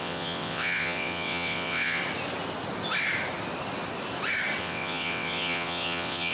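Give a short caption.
Red-headed woodpecker calling.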